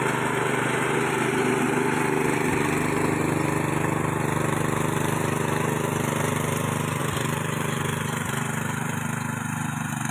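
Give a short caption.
ProQuip mini cultivator (rotary tiller) engine running steadily under load as its rotary tines churn dry soil and grass, growing fainter as the machine moves away.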